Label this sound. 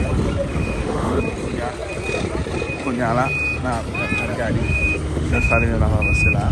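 reversing alarm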